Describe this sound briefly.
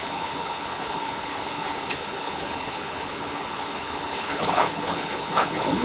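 Computer server and its power supply running, fans giving a steady whir with steady whining tones. There is a clatter of cable handling.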